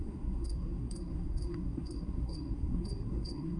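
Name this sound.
cricket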